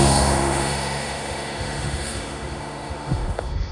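A motorcycle passes by, its engine note dropping in pitch and fading steadily as it moves away.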